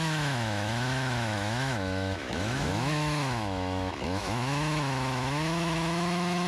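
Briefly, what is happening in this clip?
Top-handle chainsaw cutting through a thick tree limb. Its pitch rises and falls as the chain bites and eases off, and several times it drops away nearly to a stop before speeding back up.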